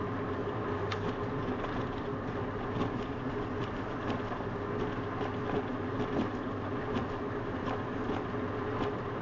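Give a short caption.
Bicycle riding on asphalt, heard from a bike-mounted action camera: steady rolling noise with a low hum and a run of small rattling ticks, with a couple of sharper knocks.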